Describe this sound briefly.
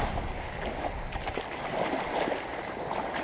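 Small waves lapping and water sloshing in the shallows at the shoreline.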